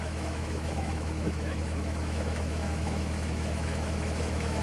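Narrowboat's inboard diesel engine running steadily under way, a low even hum.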